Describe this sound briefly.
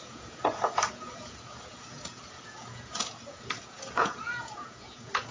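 Scattered light clicks and knocks of speaker wire and its plug being handled and pushed into the jack on a plywood speaker box.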